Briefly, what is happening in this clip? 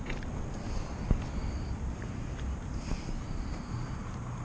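Bicycle rolling over parking-lot asphalt: a low rumble of tyres and wind on the microphone.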